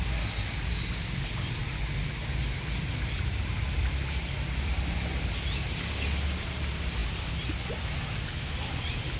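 Outdoor ambience: a steady low rumble on the microphone with an even high hiss, and a few faint high chirps about a second in and again near the middle.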